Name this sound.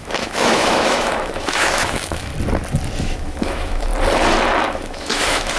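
sponge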